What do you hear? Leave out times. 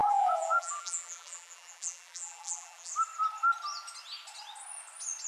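Several birds calling: a repeated low two-note call, with shorter higher notes and quick high chirps and twitters among them.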